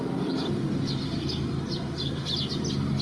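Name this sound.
birds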